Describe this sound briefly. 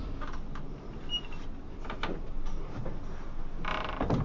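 Footsteps on wooden floorboards.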